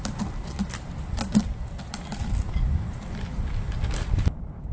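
Scattered clicks and crackles as the plastic bag of potting mix is handled, over a low rumble of wind on the microphone.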